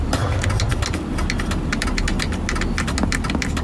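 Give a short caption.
Scattered small clicks and taps from the buttons of an SUV's rear-seat audio control panel being pressed and handled, over a steady low hum in the cabin.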